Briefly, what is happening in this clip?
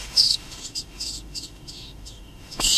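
Pied flycatcher nestlings begging: short bursts of high, rapid chirping, coming several times with pauses between.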